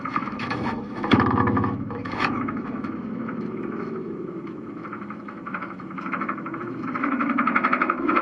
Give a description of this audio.
stormy day (force 7-8), contact mic on the side stay of a sailing boat, the city, the country & me: june 13, 2013